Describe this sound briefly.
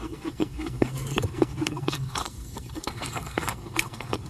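Close-miked eating of a soft marshmallow: chewing with many irregular mouth clicks and smacks.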